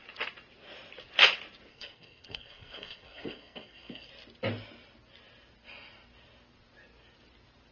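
A few scattered knocks and thumps, the sharpest about a second in and another near four and a half seconds in, then quieter.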